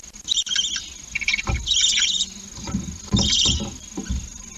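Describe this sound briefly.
Barn owl chicks giving short rasping hisses.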